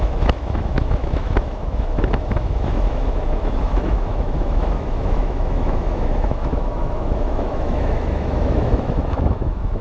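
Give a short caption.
Riding on a Yamaha FZ-07: its parallel-twin engine note under heavy wind buffeting on the microphone.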